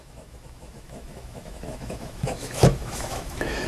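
Bulow fountain pen's steel nib writing cursive on graph paper: a faint scratching of nib on paper that starts about a second in and grows a little, with a few light ticks from the strokes.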